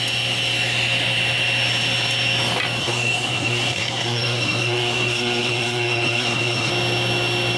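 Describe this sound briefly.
Table saw running steadily while ripping thin strips of exotic hardwood for inlay.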